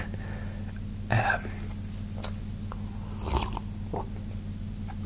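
A few short breaths and mouth noises from a close-miked whisperer pausing between sentences, over a steady low electrical hum.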